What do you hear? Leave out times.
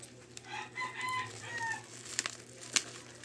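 Chickens clucking and roosters crowing in repeated bouts, over the crinkle of bubble wrap and plastic being unwrapped by hand, with sharp snaps. A steady low hum runs underneath.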